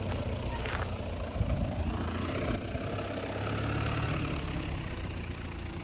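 Tata Sumo's engine running steadily at low revs as the vehicle creeps over a steep, rough track.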